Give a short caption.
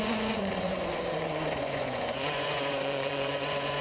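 Yamaha KT100S single-cylinder two-stroke kart engine at racing speed, heard onboard.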